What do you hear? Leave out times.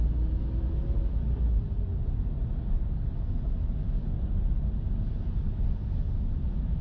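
Steady low rumble of a car driving slowly, heard from inside its cabin: its own engine and tyres, with a semi-trailer truck running in the next lane.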